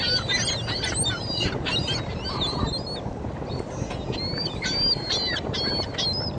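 A flock of ring-billed gulls calling, with many short high calls overlapping on and off throughout, over a low steady background rumble.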